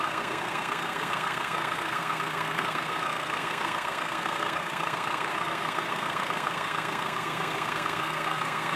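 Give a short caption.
John Deere backhoe's diesel engine running steadily, heard up close on the machine.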